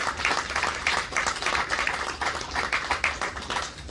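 Audience applauding, with many people clapping, dying down near the end.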